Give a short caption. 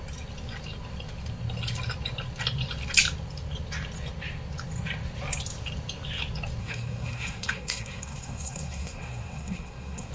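A person biting and chewing pork ribs in black bean sauce: faint, scattered wet mouth clicks and smacks over a steady low hum.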